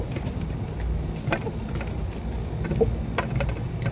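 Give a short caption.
Hens clucking while pecking at frozen feed in a metal bowl, with scattered sharp taps.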